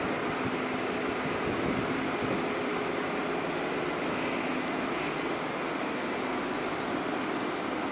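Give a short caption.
Inland motor cargo ship's diesel engine running steadily as the ship moves slowly through the lock, a constant drone with a low hum.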